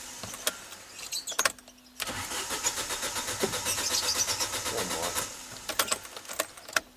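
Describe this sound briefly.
Starter motor cranking the Ford Bantam's 1.3 ROCAM four-cylinder engine in three attempts, a rhythmic chugging that never catches. The engine will not fire because the new coil pack's electrical plug was left disconnected. A steady low hum sounds in the short gaps between attempts.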